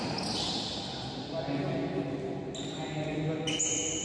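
Indoor badminton play in a large echoing hall: shoes squeaking on the court floor, a sharp hit near the end, and voices in the hall from midway on.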